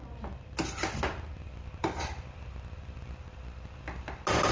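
A spoon scraping and clinking against the inside of a stainless steel pressure cooker as cooked rice and dal are stirred. There are three short scrapes, and the last one, near the end, is the loudest.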